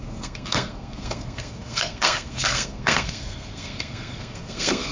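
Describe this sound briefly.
Tarot cards being drawn from the deck and laid down on the table.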